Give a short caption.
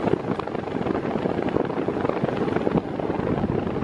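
Mondial Turbo Force 8 desk fan running at top speed with a four-blade propeller in place of its eight-blade one.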